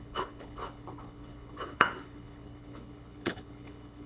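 A glue brush scraping across a small wooden angle piece in a few short strokes, with one sharp tap about halfway through.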